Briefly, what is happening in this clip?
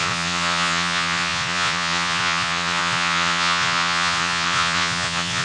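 Motorcycle engine running steadily under way, heard from the seat, mixed with steady rush of wind and road noise.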